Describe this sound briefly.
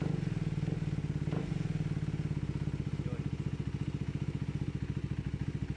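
KTM RC390 single-cylinder engine idling steadily through an aftermarket Akrapovic-branded slip-on exhaust.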